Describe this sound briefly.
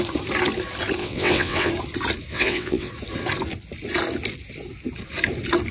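Milk squirting in short, rhythmic streams into a stainless steel pail as a cow is hand-milked, each squeeze a brief hiss striking the metal.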